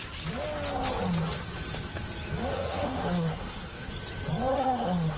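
Male lion roaring: three deep calls about two seconds apart, each rising then falling in pitch. It is a pride male's territorial roar, proclaiming ownership of his lioness and ground.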